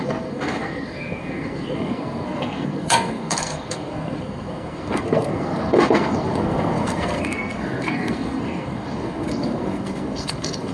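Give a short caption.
Outdoor background with birds calling, and a few sharp metallic clicks and clinks as wire mesh is handled against a reed-insulated wall.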